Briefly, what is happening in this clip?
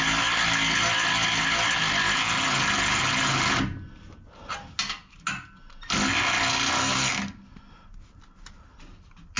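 Cordless ratchet running a thread chaser into a damaged threaded hole to straighten the threads. It runs in three bursts.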